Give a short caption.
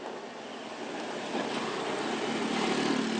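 A motor vehicle passes close by.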